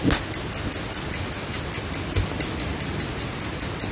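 IWC caliber 57 pocket watch movement ticking steadily, about five ticks a second: the lever escapement running. There is one stronger knock about a third of a second in.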